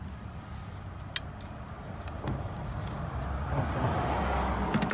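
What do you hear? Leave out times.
Hand tools and metal parts being worked in a car's engine bay: a few scattered sharp clicks.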